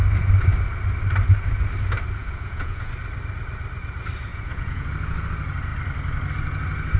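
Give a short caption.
Cruiser-style motorcycle engine running under way with a steady low rumble.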